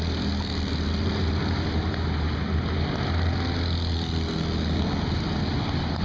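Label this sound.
go-kart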